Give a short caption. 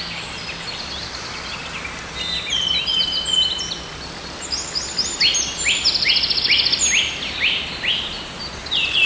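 Wild songbirds singing.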